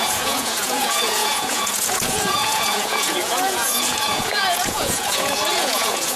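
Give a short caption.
Indistinct background chatter of several people talking at once, no single voice clear.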